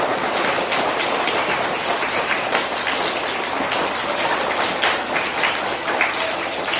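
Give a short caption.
Applause from a large audience of children.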